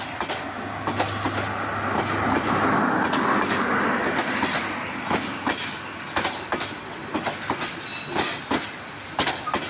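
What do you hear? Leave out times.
Passenger train coaches rolling past close by, the wheels clacking rhythmically over the rail joints.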